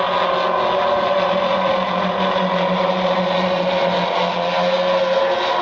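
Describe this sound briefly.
Giant four-engine radio-controlled model airplane, powered by four 160cc engines, flying overhead with its engines droning together at a steady pitch.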